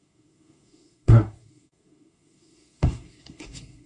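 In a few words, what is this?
bottle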